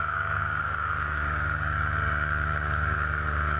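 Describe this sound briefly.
Paramotor engine and propeller running steadily in flight, a constant drone with a strong high whine; the low note shifts slightly a few times.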